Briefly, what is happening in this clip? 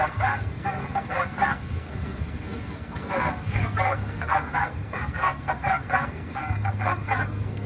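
Market-stall ambience: people talking close by in a language the recogniser did not transcribe, over a low, steady engine hum that shifts pitch now and then.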